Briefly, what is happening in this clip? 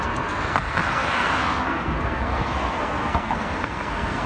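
Road traffic.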